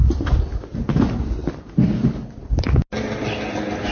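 Footsteps of people walking, uneven knocks spaced roughly half a second to a second apart over a low rumble, cut off suddenly about three seconds in.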